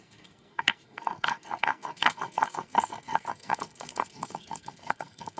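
Cumin seeds being ground by hand on a stone grinding slab (sil-nora): rapid crunching, clacking strokes of stone on stone, several a second, starting about half a second in.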